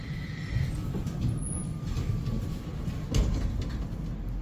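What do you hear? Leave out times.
Tram heard from inside, running on rail and slowing to a stop at a platform.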